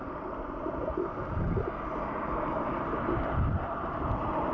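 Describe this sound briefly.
Water heard through an action camera's waterproof housing while snorkeling: a continuous muffled sloshing and gurgling, with a faint steady hum underneath.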